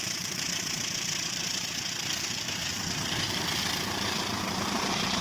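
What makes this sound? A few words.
passing train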